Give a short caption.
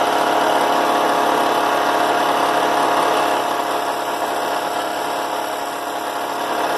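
Cheap benchtop drill press running steadily, spinning a small diamond wheel against a carbide end mill to sharpen its cutting edges.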